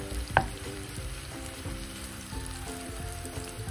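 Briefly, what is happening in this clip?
Nduja and sliced red onion frying in olive oil, sizzling steadily.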